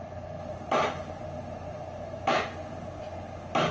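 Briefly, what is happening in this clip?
Recorded hand claps played back over Bluetooth through a Bluesound Pulse Flex 2i wireless speaker in a latency test.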